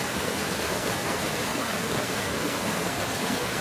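Small waterfall pouring into a rock pool: a steady, even rush of splashing water.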